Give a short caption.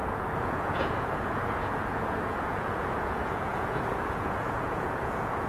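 CSX freight cars rolling past: a steady rumbling roll of wheels on rail.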